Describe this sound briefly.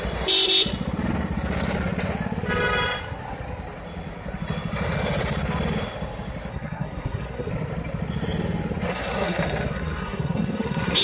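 Bajaj Pulsar 200NS single-cylinder motorcycle engine running in slow stop-and-go traffic, its sound rising and falling as it creeps forward. Other vehicles' horns honk several times around it.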